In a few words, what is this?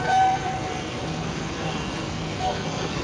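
electric train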